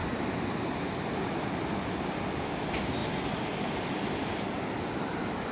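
Rushing whitewater of the Parvati River tumbling over rocks in rapids: a steady rush.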